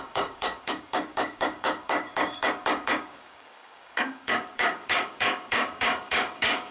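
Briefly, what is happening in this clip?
A steel hammer striking the steel drive sprocket and shaft key on a CLAAS Rollant 46 baler roller, to drive them off the shaft.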